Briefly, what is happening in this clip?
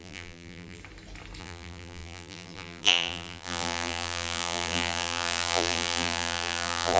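Chicken pieces in sauce frying in a steel kadai.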